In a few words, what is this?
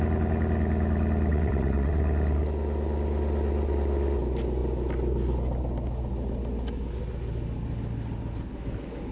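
car engine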